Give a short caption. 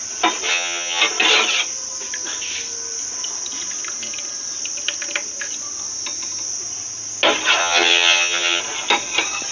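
Steel spoon stirring thick cooked dal in a pressure cooker, clinking sharply against the metal pot about a dozen times. After a cut, a steel ladle stirs and scrapes through thin liquid dal in a steel pot in two short spells. A steady high hiss runs underneath throughout.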